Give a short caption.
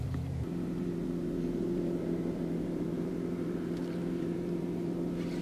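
Motorboat engine running steadily on the river, a low even hum that slowly fades.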